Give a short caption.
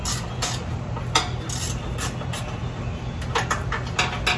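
A wrench clicking and clinking against metal as the mounting bolts of an air compressor's electric motor are broken loose, a run of short irregular clicks. Under it runs a steady low hum of an engine-like machine.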